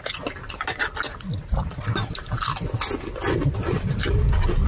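Close-miked eating sounds: chewing, with many short sharp clicks and smacks of the mouth, while a low rumble builds from about one and a half seconds in.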